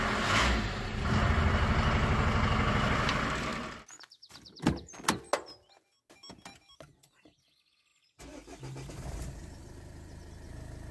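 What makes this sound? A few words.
car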